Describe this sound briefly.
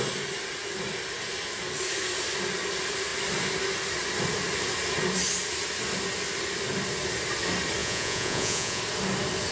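Steam tank locomotive No. 30587, a Victorian Beattie well tank, chuffing as it pulls a train out through an underground station.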